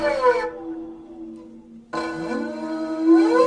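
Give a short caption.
EA98 brushless outrunner electric motor (90 KV) spinning a 30-inch two-blade propeller, its electric whine rising and falling in pitch again and again as the speed is swept up and down, over a steady lower hum.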